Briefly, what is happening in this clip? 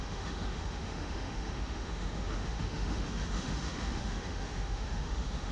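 A passing train rumbling steadily, heard over a GSPSCN dual-cylinder 12 V portable air compressor that keeps running as it inflates a truck tyre.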